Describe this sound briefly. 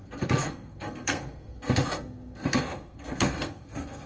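Hand metal snips cutting galvanized chicken wire.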